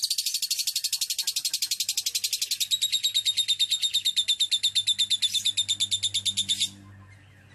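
Lovebird giving a long, fast chattering trill (ngekek) of rapid, even high-pitched pulses, lasting about seven seconds before it cuts off.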